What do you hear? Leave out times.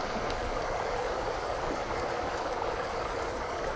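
Shallow rocky stream water running steadily.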